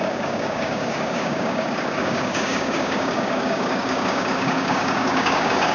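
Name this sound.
railbus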